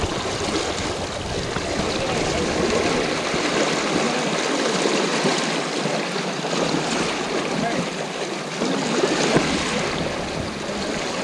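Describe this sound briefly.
Fast river current rushing and splashing steadily around the wading angler, with some wind buffeting the microphone.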